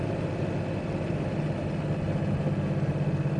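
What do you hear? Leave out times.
Steady engine and road noise inside a car being driven on a winter highway, a low even drone with no change in speed.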